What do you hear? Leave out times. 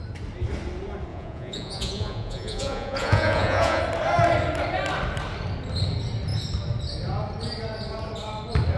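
Basketball game sounds in an echoing gym.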